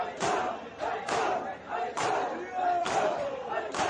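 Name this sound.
chest-beating crowd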